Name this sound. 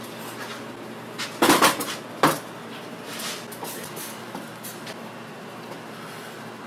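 knock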